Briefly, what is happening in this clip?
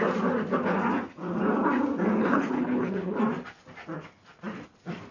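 Jagdterrier puppies growling as they tug and wrestle over a cloth, a dense run of short growls one after another with a few louder outbursts.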